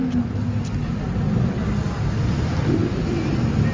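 Car engines and exhausts running as cars drive slowly past at low speed, a steady low-pitched sound.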